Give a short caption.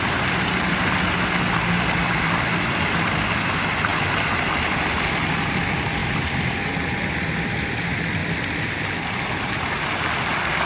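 Fountain jets splashing steadily back into a round stone basin, a continuous watery hiss, with a faint low hum underneath.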